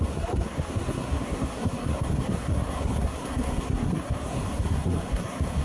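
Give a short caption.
1962 RCA Whirlpool window air conditioner running on cool, its fan and compressor giving a steady hum. Irregular low buffeting comes from the cold air blowing out of the grille onto the microphone.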